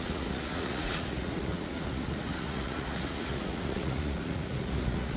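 Wind buffeting the microphone over rough, choppy water, with waves washing and splashing steadily; two brief hissing splashes stand out, about a second in and near the end.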